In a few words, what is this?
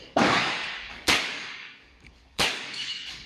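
rifle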